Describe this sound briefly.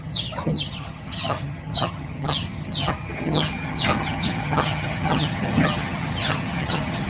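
Domestic fowl calling: a long run of short, quick chirps, with a few longer held calls in between.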